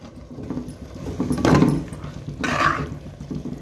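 Steel spoon stirring prawns into onion-tomato masala in a metal pot: a few scraping strokes against the pot, with a sharp clank near the end.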